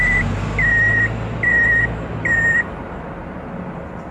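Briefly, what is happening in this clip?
Budgerigar calling: a few quick falling chirps.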